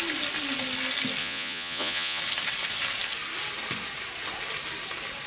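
Hilsa fish pieces frying in hot oil in a metal wok (kadai): a steady sizzle, with now and then the scrape of a metal spatula turning the fish.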